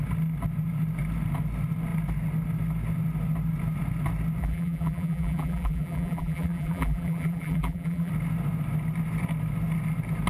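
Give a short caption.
Light aircraft's propeller engine running steadily at low taxiing power, heard from inside the cockpit: an even, unbroken drone.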